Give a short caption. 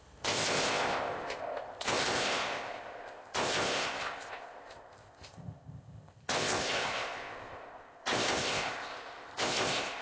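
Gunfire on a shooting range.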